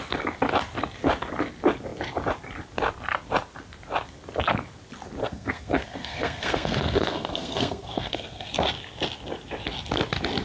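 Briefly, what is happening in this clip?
A person chewing pizza crust close to a lapel microphone: irregular crunches and soft mouth clicks, with a few louder bites.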